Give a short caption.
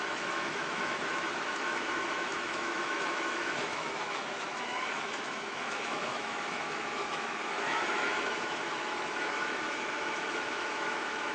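2020 Yanmar YT333 tractor's diesel engine and drivetrain running steadily while driving, heard from inside the cab as a steady drone with a whine.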